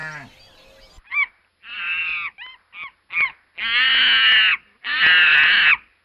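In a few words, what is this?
sheep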